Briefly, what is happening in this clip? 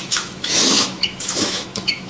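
Close-up eating noises: noodles slurped off chopsticks.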